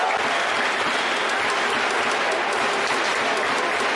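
Stadium crowd noise: a steady din of clapping with voices mixed in.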